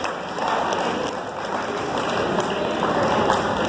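Spectators in the bleachers applauding with many scattered hand claps as a wrestling bout ends in a pin.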